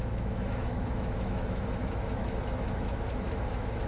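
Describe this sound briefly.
Diesel engine of a Tadano 180G-5 all-terrain crane running steadily under the lift.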